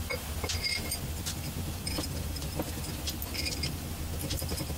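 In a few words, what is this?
engine puller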